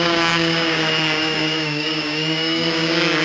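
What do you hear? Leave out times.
Quadcopter's electric motors and propellers whining close to the onboard camera's microphone, the pitch drifting up and down as the throttle changes.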